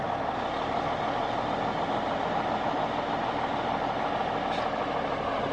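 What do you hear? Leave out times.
Semi truck's diesel engine running steadily.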